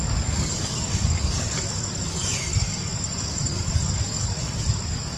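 Steady chorus of insects: a constant high buzzing with a thin, even tone above it, over a low, uneven background rumble.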